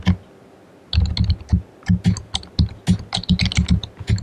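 Typing on a computer keyboard: a few key clicks, a short pause, then a steady run of keystrokes.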